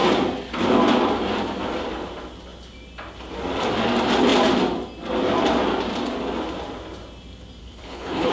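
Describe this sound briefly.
Ab wheel rolling along an inclined wooden plank, out and back, in a few rollout repetitions.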